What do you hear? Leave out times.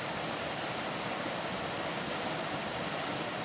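Waterfall on a mountain river pouring over rock into a pool: a loud, steady rush of falling water.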